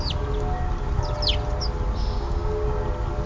fluttering sparrows in a rose hip bush, Sunday churchbells, a sound system in the distance
(Sony PCM D50, DPA4060)
Berlin, Germany